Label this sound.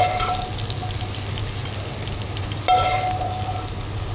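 frying pan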